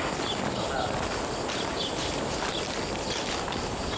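Outdoor insect drone, a steady high-pitched buzz like crickets or cicadas, with a few faint light steps or clicks on dry ground and brief faint distant calls.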